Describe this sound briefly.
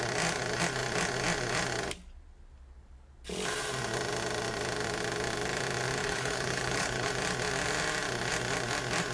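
Traxxas Nitro 4-Tec's two-stroke nitro glow engine running on its first start.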